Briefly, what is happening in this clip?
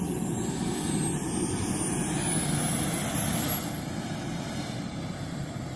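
Small turbine engine of a radio-controlled model jet running: a steady rush of exhaust under a thin, high-pitched whine.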